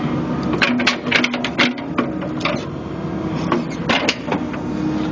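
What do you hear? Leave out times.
New Holland Kobelco E80B midi excavator digging: its diesel engine runs steadily, its hum swelling and easing as the arm works, while the steel bucket scrapes through stony soil with repeated knocks and clatter of stones.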